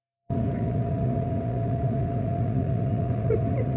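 Refrigerated vending machines humming steadily, with one thin steady tone over the hum, after a moment of dead silence. Two short rising squeaks come about three and a half seconds in.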